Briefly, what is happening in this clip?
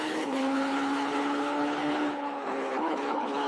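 Sports prototype race cars passing at full throttle, their high-revving engines rising and dropping in pitch with gear changes.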